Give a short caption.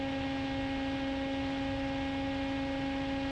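Electric motor and propeller of a Caipirinha II FPV wing at steady cruise throttle: a constant buzzing whine at one pitch, heard from the onboard camera with wind rushing over it.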